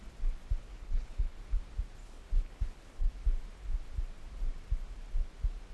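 Low muffled thumps and rumble, irregular and several a second, with nothing higher-pitched: handling noise on the camera's microphone as the camera moves.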